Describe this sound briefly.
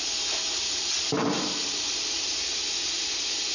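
Steady hiss of background noise, with a few short knocks while masking tape is worked onto the wheel rim.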